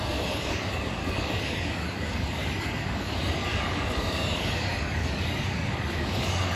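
Florida East Coast Railway freight train of double-stack intermodal well cars rolling past at speed: a steady rumble of steel wheels on the rails.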